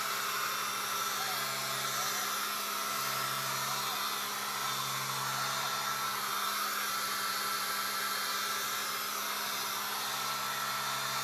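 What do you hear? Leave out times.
Robotic orbital sander on a Yaskawa arm sanding a cabinet door at high speed, with its dust extraction running: a steady whirring noise with a high whine.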